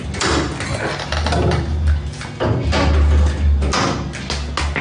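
Locking clamps being set on a steel cowl vent panel to hold it to the car's firewall: a series of sharp metal clicks and clanks, about half a dozen, over a low rumble.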